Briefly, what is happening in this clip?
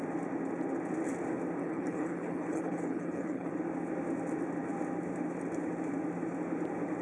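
Steady cabin noise inside an Airbus A320 airliner on approach: engine and airflow rushing with a constant low hum.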